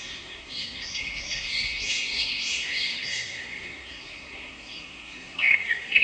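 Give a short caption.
Small birds chirping and chattering in repeated bursts of quick high notes, with a faint steady low hum underneath.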